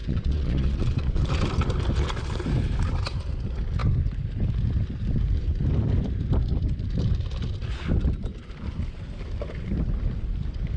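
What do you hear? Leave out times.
Mountain bike riding fast downhill on a dirt trail: wind buffets the microphone over a steady rumble of the tyres. Scattered knocks and rattles come from the bike as it goes over bumps.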